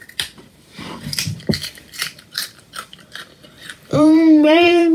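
Crisp, irregular crunching of raw carrot being bitten and chewed. About four seconds in, a girl's voice starts a loud, held sung note that wavers slightly.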